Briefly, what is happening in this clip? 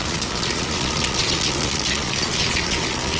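Steady medium-to-heavy rainfall: a dense, even patter of drops.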